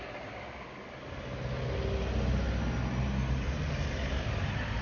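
Cars driving over a level crossing close by, engine and tyre noise, growing louder about one and a half seconds in as a car comes up near.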